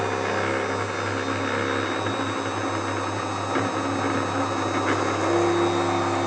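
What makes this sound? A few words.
drill press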